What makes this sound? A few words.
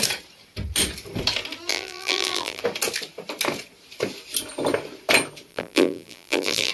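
goat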